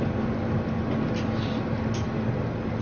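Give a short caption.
A 117-series electric train's DC traction motors running loud under the floor, heard from inside the passenger car, over a steady rumble of wheels on rail with a few short clicks of rail joints.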